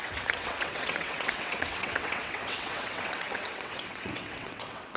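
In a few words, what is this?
applause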